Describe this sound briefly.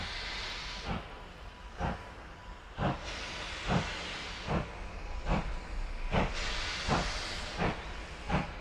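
SJ B 1323, a 4-6-0 steam locomotive, starting a train from a standstill.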